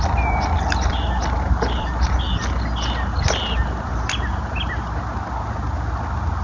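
Birds chirping now and then over a low steady outdoor rumble, with a faint high ticking about five times a second that stops about halfway through and a single sharp click near the middle.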